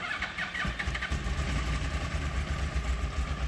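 2012 Yamaha R1's crossplane-crank inline-four turning over on the electric starter for about a second, then catching and settling into a steady idle.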